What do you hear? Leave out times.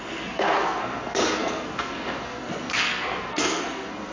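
Sharp knocks and slaps from drill rifles being handled and set down on a hardwood gym floor.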